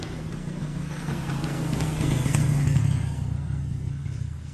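A small car and a motorcycle driving past on a road: a low engine hum that swells to its loudest about two and a half seconds in, then fades as they move off.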